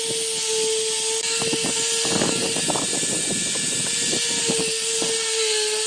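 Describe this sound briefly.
Electric angle grinder with a sanding pad, sanding the face of a pallet pine board: a loud, steady whine with hiss.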